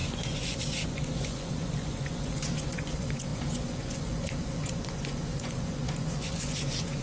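A cat eating wet food off its own paw: faint, irregular small wet clicks of licking and chewing, over a low steady hum.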